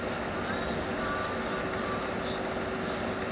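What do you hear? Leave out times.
Steady running noise heard inside a Mercedes-Benz O-500RSDD double-decker coach at highway speed: engine and tyre rumble with a steady whine running through it.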